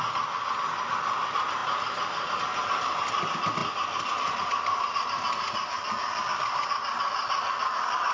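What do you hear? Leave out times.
OO gauge model train running on the track: a steady whirr of the locomotive's motor with the rattle of its wheels on the rails.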